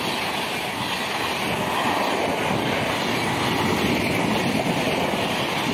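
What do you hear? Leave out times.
Express train of electric locomotive and LHB coaches running through a station at about 120 km/h: a loud rush of wheels on rail with clickety-clack over the joints.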